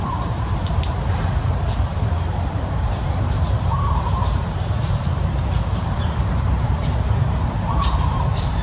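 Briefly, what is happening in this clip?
Outdoor woodland ambience.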